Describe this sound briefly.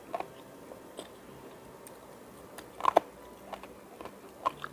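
Close-up mouth sounds of a person eating grilled chicken and rice by hand.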